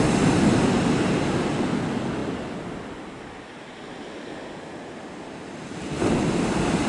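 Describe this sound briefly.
Sea waves breaking on a pebble (shingle) beach.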